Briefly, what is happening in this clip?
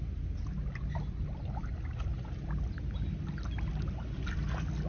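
Water splashing and dripping in shallow muddy water as a wet cast net is lifted and worked by hand to free caught fish, with scattered short splashes over a steady low rumble.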